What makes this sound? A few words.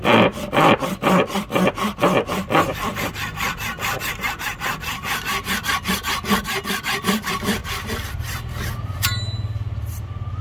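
hand saw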